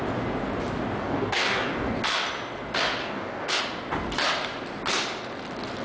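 Hammer blows striking a painted sculpture made of stiffened clothing, each a sharp crack with a short ring. There are six hard strikes about 0.7 s apart, starting about one and a half seconds in, with one lighter tap among them.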